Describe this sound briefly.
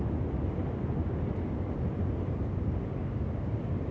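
Freight train diesel locomotives heard across open water, a steady low rumble with no change in loudness.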